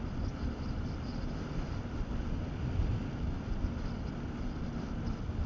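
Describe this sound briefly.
Jet ski running steadily at cruising speed: a constant engine hum over the rushing of wind and the churning water of its wake.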